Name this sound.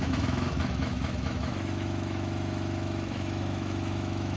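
engine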